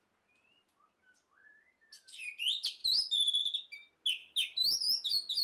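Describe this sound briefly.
Orange-headed thrush singing.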